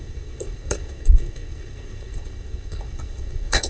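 Computer keyboard keys clicking as text is typed, a few scattered keystrokes, with a dull low thump a little over a second in and a sharper click near the end.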